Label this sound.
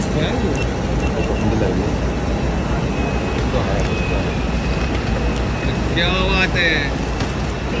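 traffic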